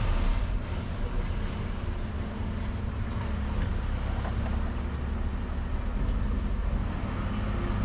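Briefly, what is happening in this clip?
Dennis Elite bin truck's engine running steadily, heard from inside the cab while driving.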